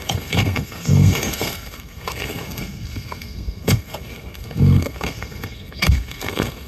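A small hand hoe chopping into soil and dry bamboo leaves while digging for bamboo shoots, with two sharp strikes about four and six seconds in. A piglet grunts in short low bursts as it roots beside the blade, over a rustle of dry leaves.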